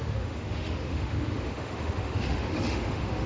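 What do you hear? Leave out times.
A car driving slowly, with a steady low engine and road rumble heard from inside the cabin.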